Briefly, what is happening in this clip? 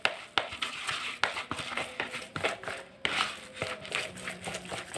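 A hand kneading and squeezing a crumbly, damp fish-bait mix in a plastic bowl.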